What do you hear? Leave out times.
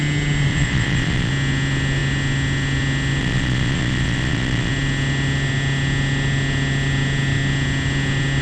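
Electric motor and propeller of a Slowstick RC plane running at a steady whine.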